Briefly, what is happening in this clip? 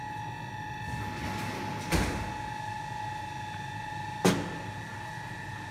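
Steady machine whine in a workshop.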